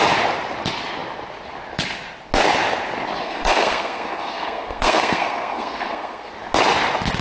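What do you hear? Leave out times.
Black Cat 'Road Rage' 200-gram, 25-shot fusillade cake firing.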